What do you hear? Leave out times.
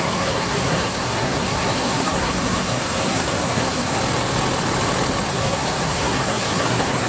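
A Cummins six-cylinder diesel bus engine idling steadily.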